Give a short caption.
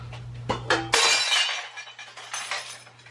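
Knocks and clinks of things being handled.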